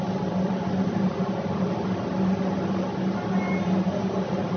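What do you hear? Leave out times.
Steady drone of a running marine diesel auxiliary engine (generator set) in a ship's engine room: a constant deep hum with a strong unchanging tone and no change in speed.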